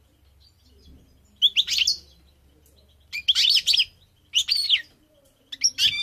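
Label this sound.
goldfinch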